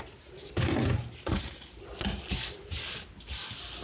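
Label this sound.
bird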